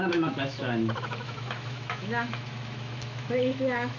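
Shrimp and pork sizzling on a tabletop grill pan, an even frying hiss with a couple of sharp utensil clicks.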